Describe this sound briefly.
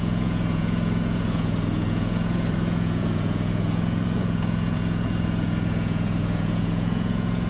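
John Deere X380 riding mower's V-twin engine being started.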